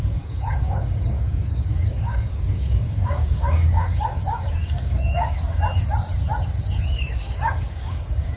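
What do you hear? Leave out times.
Crickets chirping: a faint, steady, evenly pulsed high trill over a low rumble.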